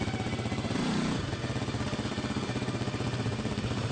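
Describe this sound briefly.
Enduro motorcycle engine running at low, fairly steady revs.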